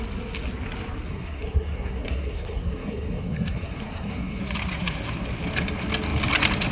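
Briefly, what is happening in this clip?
Cross-country mountain bikes on a dirt trail: tyre noise with scattered clicks and rattles from the bikes over a steady outdoor background.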